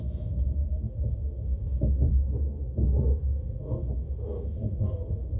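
Steady low rumble of an ES2G Lastochka electric multiple unit running along the track, heard inside the passenger car, with a faint steady hum above it.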